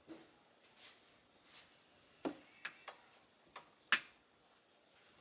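Glass spice jars clinking against each other as a hand moves and sets them on a shelf: about six sharp clinks, the loudest a little over three and a half seconds in, with soft brushing sounds between.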